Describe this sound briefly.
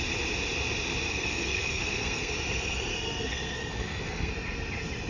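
Gas burner firing a raku kiln: a steady rushing noise that cuts in abruptly and holds level.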